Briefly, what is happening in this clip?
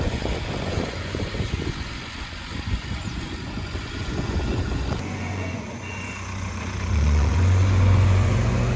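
Car driving slowly on an unpaved gravel road.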